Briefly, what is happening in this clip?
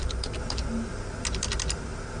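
Typing on a computer keyboard.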